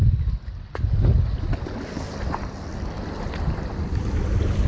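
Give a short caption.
Wind buffeting the microphone.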